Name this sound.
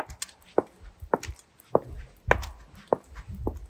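footsteps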